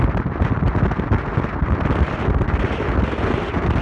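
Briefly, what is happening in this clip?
Wind buffeting the microphone: a loud, uneven rushing rumble, deepest in the bass, with no clear tone or rhythm.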